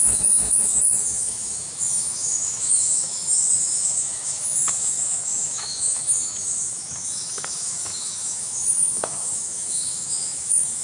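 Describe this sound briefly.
Insects chirring in a steady, high-pitched pulsing trill, with a few sharp ticks scattered through.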